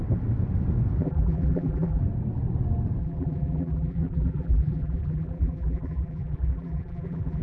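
A car driving along a highway, heard from inside: a steady deep rumble of engine and road noise, with wind buffeting the microphone.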